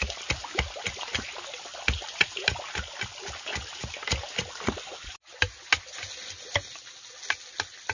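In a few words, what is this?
knife chopping bamboo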